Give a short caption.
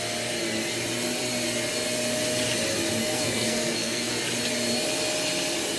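Shark Navigator upright vacuum cleaner running steadily, a continuous motor hum over a suction hiss, while it is pushed back and forth across carpet.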